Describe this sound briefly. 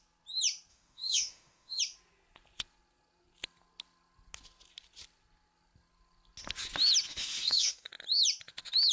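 Newly hatched cheonggye (green-egg chicken) chick peeping.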